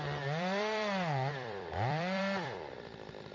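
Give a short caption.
Stihl 023 two-stroke chainsaw cutting into the base of a standing tree.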